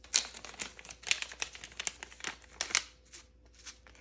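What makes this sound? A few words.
plastic bag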